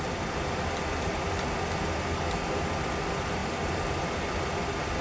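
Steady cockpit noise of a Boeing 737 Classic full-flight simulator: a low, even rumble with a faint steady whine, with a few faint clicks as the NAV radio's frequency knob is turned.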